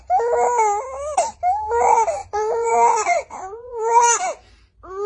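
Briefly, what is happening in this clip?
An infant crying.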